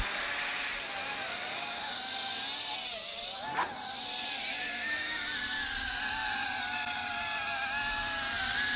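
Motors and propellers of an iFlight Megabee v2 cinewhoop FPV drone whining as it spins up on the grass and lifts off. The sound is several high whining tones that waver with the throttle, with one brief sharp spike about four seconds in.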